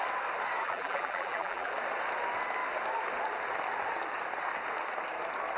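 Audience applauding steadily, tapering slightly near the end.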